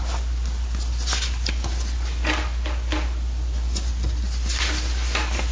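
Pages of a paper instruction booklet being handled and turned, giving a run of irregular crisp rustles, with a page turn about five seconds in. A steady low hum runs underneath.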